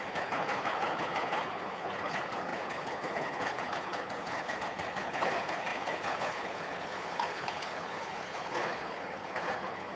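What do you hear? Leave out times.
Hydraulic demolition excavator breaking up a reinforced-concrete building: engine running under a dense clatter and crunch of concrete with many sharp knocks.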